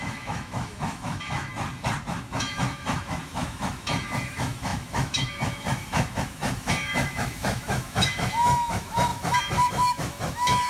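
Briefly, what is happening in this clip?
Tweetsie Railroad No. 12, a narrow-gauge 4-6-0 steam locomotive, working under load with rhythmic exhaust chuffs and steam hiss.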